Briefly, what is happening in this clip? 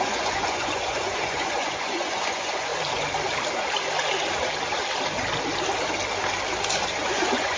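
Stream water running steadily, an even rushing sound.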